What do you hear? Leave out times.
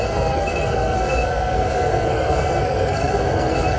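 HO scale model train running.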